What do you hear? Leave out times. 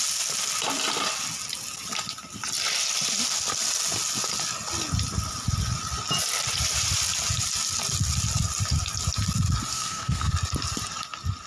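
Cauliflower pakoras deep-frying in hot oil in an iron karahi: a loud sizzle that swells and eases several times, with low rumbles underneath.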